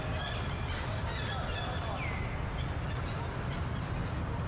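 Short, high chirping animal calls, clustered in the first half, over a steady low rumble.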